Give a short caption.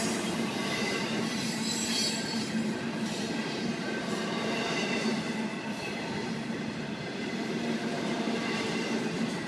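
Double-stack intermodal freight cars rolling steadily past: a continuous rumble and clatter of steel wheels on the rails, with brief high-pitched wheel squeals now and then.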